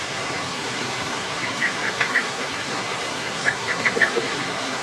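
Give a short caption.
Steady hiss of a small stream.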